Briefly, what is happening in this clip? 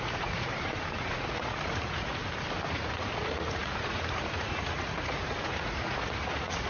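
Steady rain falling on foliage, with many separate drops ticking on the leaves.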